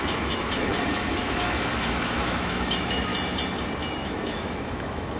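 Grade-crossing warning bell ringing in quick repeated strikes, about three to four a second, over the low rumble of a freight train. The bell fades near the end as the gates go up.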